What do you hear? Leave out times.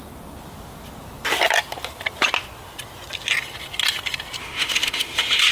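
Small metal survival tin and its contents being handled: a run of light metallic clinks, knocks and rattles as the tin is opened and a small screw-top aluminium container and a metal clip knock against it.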